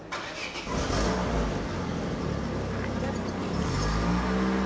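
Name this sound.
car engine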